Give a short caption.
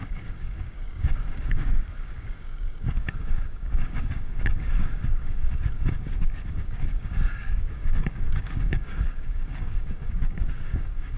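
Fat-tire mountain bike (Framed Alaskan) riding over dirt singletrack.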